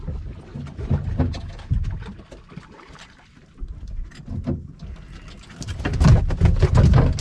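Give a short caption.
Open-boat sea noise: an uneven low rumble of wind and water on the boat. Over it come many short clicks and knocks from the rods and reels as anglers reel in jack mackerel.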